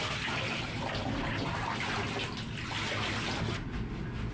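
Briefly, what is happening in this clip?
Water running and splashing in a bathtub while a dog is washed.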